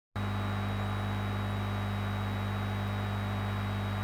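Steady electrical mains hum on the sound feed, with a thin high steady whine above it. It cuts in abruptly a moment after a brief silence and then holds level.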